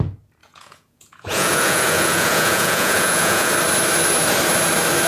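Dyson cordless handheld vacuum switched on about one and a half seconds in: its motor spins up almost at once, with a high whine rising to a steady pitch, then runs steadily with a loud rush of air. Before it starts there are a few light handling knocks and a moment of quiet.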